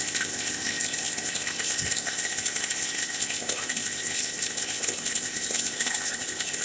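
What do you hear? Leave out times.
Aquarium water bubbling and trickling steadily, with a dense crackle of small bubbles breaking at the surface, from the tank's air bubbler and filter.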